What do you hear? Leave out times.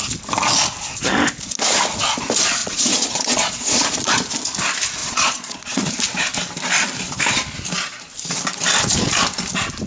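A bulldog wrestling a plastic traffic cone across a tiled floor: irregular scraping and knocking of the hollow cone on the tiles, mixed with the dog's grunting breaths.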